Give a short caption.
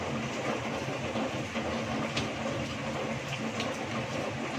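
Heavy rain falling steadily and running off a roof edge, with a few sharper drop hits here and there.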